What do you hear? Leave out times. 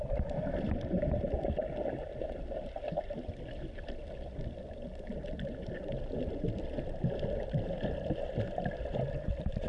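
Water heard from underwater through a GoPro's waterproof housing: muffled sloshing and gurgling with low rumbling and scattered clicks as a snorkeler swims just under the surface.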